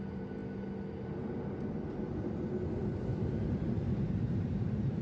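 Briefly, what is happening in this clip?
Jet airliner's engines heard from inside the cabin, a steady hum with a whine above it.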